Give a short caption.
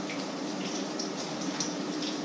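Food sizzling in hot oil in a frying pan on the stove: a steady frying hiss with small crackles and pops, a few louder pops early on, over a steady low hum.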